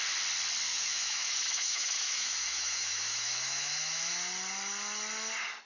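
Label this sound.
fidget spinner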